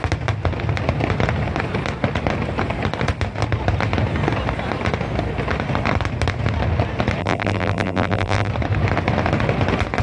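Aerial fireworks going off in a dense barrage: rapid, sharp crackling bangs, many a second, over a steady low rumble. The barrage starts abruptly just after the beginning.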